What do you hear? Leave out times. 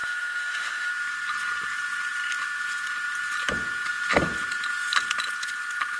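Hands handling a wool felt hat and its braided hat band.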